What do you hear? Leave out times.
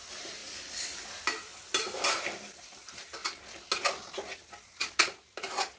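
Metal spoon stirring and scraping mutton through masala in a pressure cooker, with a frying sizzle as the meat is sautéed in the spices.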